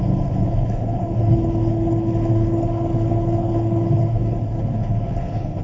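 Cat motor grader's diesel engine running steadily, heard from inside the cab, with a steadier higher hum that comes in over it for a few seconds in the middle.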